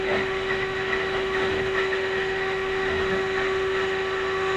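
Vacuum cleaner running with a steady, unchanging whine.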